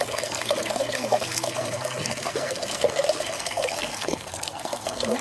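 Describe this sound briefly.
Water trickling and splashing from a small rock waterfall into a shallow pool, with little gurgles.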